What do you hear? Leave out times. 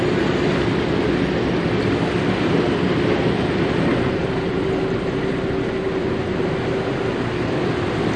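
Motor yacht's engines running steadily at slow speed: an even drone with a held hum.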